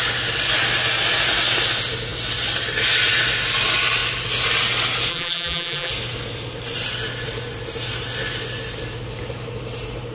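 Hot brown butter poured over cooked deer steaks, sizzling and hissing in several surges that fade away toward the end.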